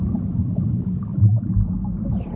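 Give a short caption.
Underwater bubbling of a scuba diver's exhaled air, streaming from the regulator and around a flooded mask: a dense, low, crackling bubble noise.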